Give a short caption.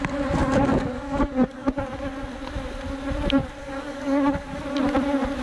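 Many honeybees buzzing loudly around an opened hive: a steady hum, with scattered short knocks and clicks.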